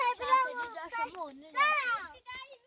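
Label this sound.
voices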